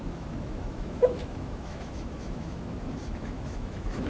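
Marker pen writing on a flip-chart pad: faint scratchy strokes, with one short, louder squeak just over a second in.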